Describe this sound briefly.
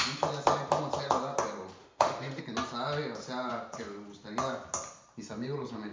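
A metal utensil clicking and scraping against a stainless steel bowl in many quick, irregular taps while mashing and mixing avocado into guacamole. A man's voice can be heard over it in several stretches.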